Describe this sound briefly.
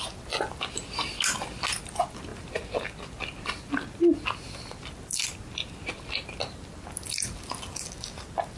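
A person biting into and chewing a handmade donut.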